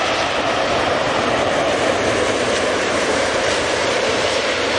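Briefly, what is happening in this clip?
Airbus A380 with four Rolls-Royce Trent 900 turbofans passing low on final approach: a loud, steady jet roar.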